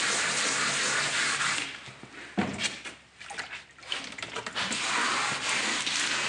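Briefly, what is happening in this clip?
Hand scuffing of wet painted sheet-metal fender with an abrasive pad.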